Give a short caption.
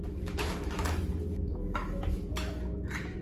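Cooking clatter from a frying pan and kitchen utensils being handled at a hot plate.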